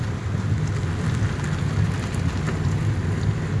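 A 4x4 driving slowly along a rough mountain track: a steady low rumble of engine and tyres on the uneven surface.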